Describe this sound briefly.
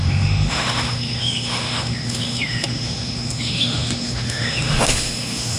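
Birds chirping in short calls over a steady high-pitched whine.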